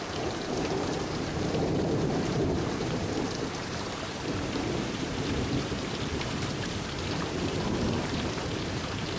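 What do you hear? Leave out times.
Heavy thunderstorm rain pouring steadily.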